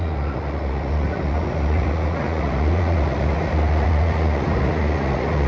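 JR Kyushu 813 series electric train standing at the platform, its equipment giving a steady low hum over a broad even rumble.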